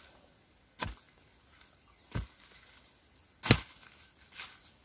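A hand digging tool chopping into soil, five separate strikes about a second apart, the fourth the loudest, while ube tubers are dug up.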